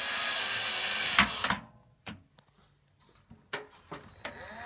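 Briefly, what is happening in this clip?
Power drill with a 3 mm bit running steadily as it bores through the plastic and metal of a microwave's door-latch bracket.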